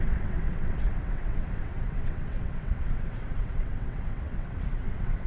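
Steady low road and engine rumble of a car driving, heard from inside the cabin, with a few faint short high chirps over it.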